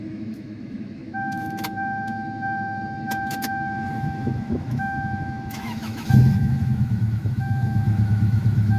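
The 1993 Toyota Corolla's ignition being tried with a newly cut key: a few key clicks and a dashboard warning tone in long beeps, then a brief crank and the engine catches about six and a half seconds in and settles into a steady idle. The new key works and the car starts after about a week of sitting.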